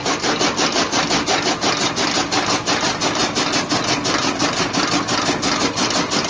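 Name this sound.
machine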